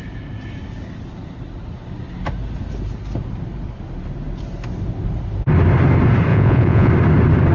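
Road and engine noise inside a moving car's cabin: a low, fairly quiet hum, then, about five and a half seconds in, a sudden jump to much louder road noise that holds steady.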